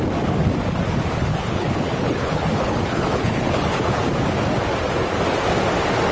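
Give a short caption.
River rapids rushing over rocks: a loud, steady roar of whitewater.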